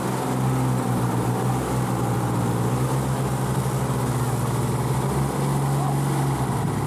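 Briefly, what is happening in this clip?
Kubota compact tractors' diesel engines running under load as one tractor tows the other out of deep mud.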